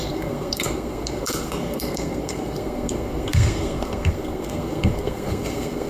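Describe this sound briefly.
A child biting and chewing a candied strawberry, its sugar coating crunching in scattered short, sharp cracks.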